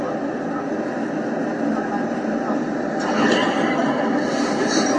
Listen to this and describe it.
Sound effects > Other mechanisms, engines, machines
tram sounds emmanuel 8
23, tram